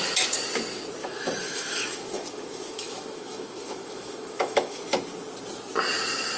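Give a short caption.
Plastic drain fittings being handled and twisted onto a drain pipe.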